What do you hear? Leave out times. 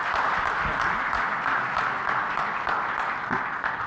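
An audience applauding: a dense patter of many hands clapping.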